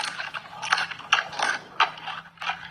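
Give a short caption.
Giant panda biting and chewing raw pumpkin: a dense run of crisp crunches and clicks.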